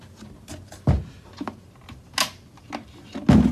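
Handling noise from a clear plastic tub and a PVC pipe fitting pushed through its hole: a few scattered plastic knocks and clicks. The loudest knock comes near the end, as the tub is set down on a wooden table.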